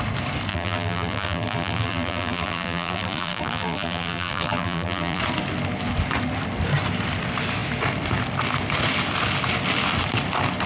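Plastic bubble wrap crinkling and crackling as it is handled and unwrapped from a bottle, with many small irregular clicks.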